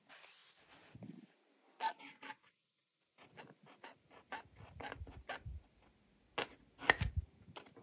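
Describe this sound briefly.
Graf von Faber-Castell Classic fountain pen nib scratching across paper in short writing strokes.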